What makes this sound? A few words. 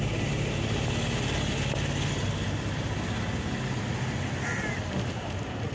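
vehicle engine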